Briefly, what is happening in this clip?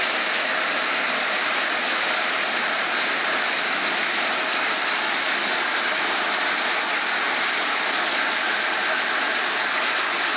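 Multi-crop thresher running steadily while threshing maize: a loud, even rushing noise of the machine and grain, with no breaks or changes.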